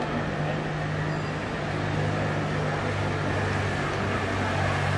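An engine running with a steady low hum over a wash of street noise. The hum grows stronger about one and a half seconds in and drops away just before the end.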